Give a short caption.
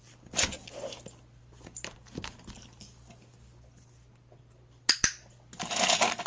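A dog eating at a plastic bowl.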